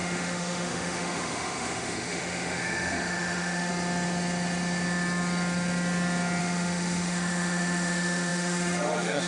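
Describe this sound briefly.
Okuma Multus B400-W CNC lathe running under power: a loud, steady hum from its pumps, motors and cooling fans, with one strong low tone and a stack of higher tones above it.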